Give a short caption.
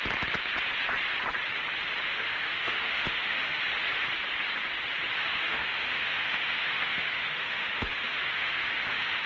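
Steady radio static hiss on a 1962 Mercury capsule communications recording, with a few faint clicks.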